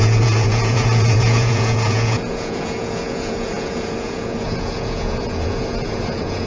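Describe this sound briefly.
Electric arc welding on a steel trailer frame: a steady crackle and hiss of the arc.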